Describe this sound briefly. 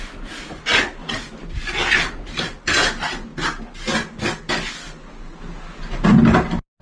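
A trowel scraping and spreading fresh mortar into a patched hole in a concrete floor.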